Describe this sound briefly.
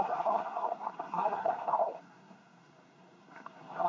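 Muffled water sloshing and gurgling, picked up by an underwater camera resting on a lake bed.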